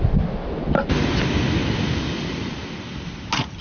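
Two sharp knocks of an axe striking a firewood log, one about a second in and a louder one near the end, over a steady hiss.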